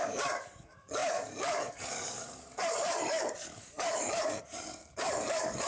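Brown short-haired dog barking repeatedly, loud bursts of barks coming about a second apart.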